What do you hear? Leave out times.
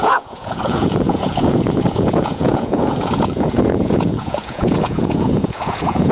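Dogs scrambling out of a pond and running through tall wet grass, heard under heavy wind noise on the microphone.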